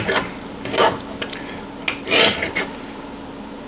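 Fingers and tying thread rubbing against a fly held in a fly-tying vise as wraps of thread are laid over goose-biot wings: a few brief rustling scrapes, the loudest right at the start, then others about a second and about two and a half seconds in.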